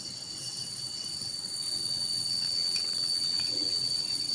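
A steady, high-pitched insect trill, like crickets, in the background, with a few light clicks, the sharpest near the end.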